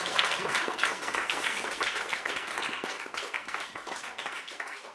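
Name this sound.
applause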